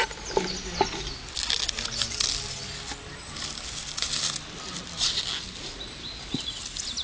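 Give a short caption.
Small birds chirping in short, high calls.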